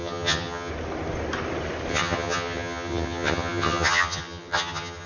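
Slalom skis scraping and carving through turns on packed snow, stopping about four seconds in. Several sharp clacks come through, as the racer knocks the hinged gate poles aside.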